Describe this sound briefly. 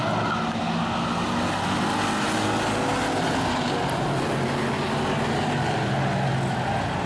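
Hobby Stock race cars running at racing speed in a close pack, their engines making a steady, loud drone whose note wavers slightly as they lap.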